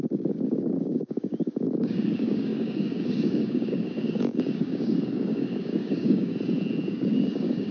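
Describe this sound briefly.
A steady low rumbling noise with a faint, thin, high-pitched whine over it, broken by a few brief clicks and short dropouts.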